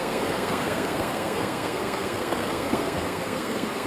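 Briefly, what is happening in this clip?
Steady rush of a fast-flowing rocky river with white water.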